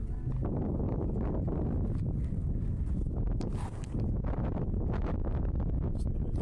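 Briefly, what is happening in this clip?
Wind rumbling on the microphone of a camera riding on a moving bicycle, with irregular rattling and knocks from the bike and its mount as it rolls over the path.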